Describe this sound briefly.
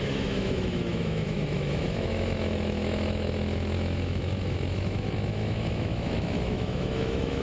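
Racing kart's small engine heard from on board at speed. Its pitch falls as the driver lifts for the corners and climbs again as it accelerates out of them, several times over, with steady wind and road noise underneath.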